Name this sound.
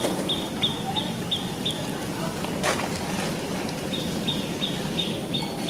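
chirping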